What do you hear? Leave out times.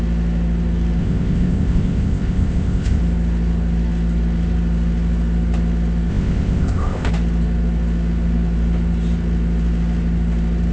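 Window-type air conditioner running: a steady hum with a low rumble.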